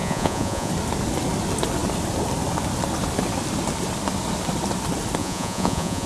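Wind and rain: a steady rumble of wind buffeting the microphone, with scattered sharp ticks of raindrops.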